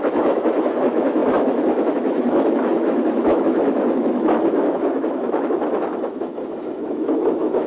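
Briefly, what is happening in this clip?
Isle of Man Railway narrow-gauge steam tank locomotive working hard up a steep bank with a heavy train.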